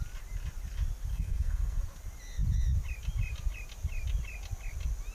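Small birds chirping outdoors in short, quick, repeated calls, over a low gusty rumble.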